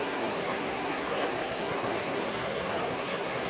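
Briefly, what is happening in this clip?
Waterfall with many cascades pouring down a cliff face into a rocky stream: a steady, even rush of falling water.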